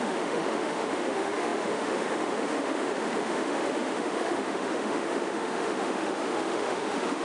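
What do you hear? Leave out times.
A waterfall and whitewater rapids rushing loudly and steadily, one continuous sound of churning water with no let-up.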